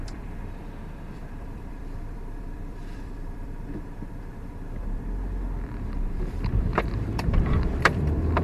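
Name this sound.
car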